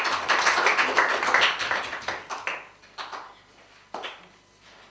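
Applause from a small group of people, dense for about three seconds and then dying away, followed by two single sharp taps.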